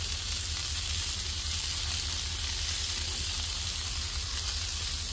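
Onion smash burger patties and buns sizzling steadily on a hot flat-top griddle, over a low steady hum.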